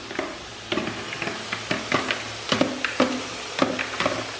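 A plastic spoon scraping chopped spinach out of a plastic container into a steel pot, knocking against the container and the pot's rim in irregular clicks several times a second, over a steady low hum.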